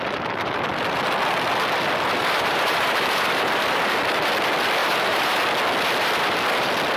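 Steady rush of wind over the microphone of a moving motorcycle, blended with road noise.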